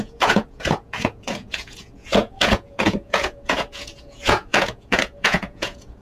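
Tarot cards being shuffled by hand: a quick, irregular run of sharp clicks and snaps, about three or four a second.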